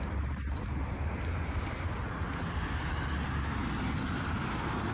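Steady outdoor background noise: a low rumble with a hiss over it, with no single event standing out.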